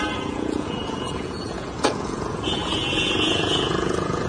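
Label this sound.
vehicle horn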